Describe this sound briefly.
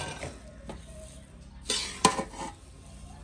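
Metal spatula scraping and stirring through a dry mix of roasted semolina, nuts and sliced dried dates in a large black wok, in three scraping strokes.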